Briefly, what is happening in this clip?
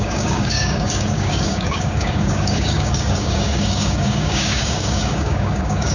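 Water dripping and splashing at a kitchen sink as shimeji mushrooms are rinsed by hand, with a few brief louder splashes.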